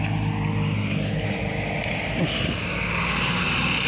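Steady low engine hum that weakens after about two seconds, with a single click about halfway and a high hiss that swells near the end.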